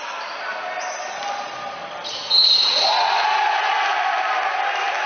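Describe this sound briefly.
Basketball being dribbled on a gym floor amid players' and spectators' voices.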